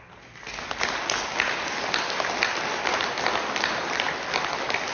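Audience applauding, starting abruptly and filling out within about a second into dense, steady clapping from many hands.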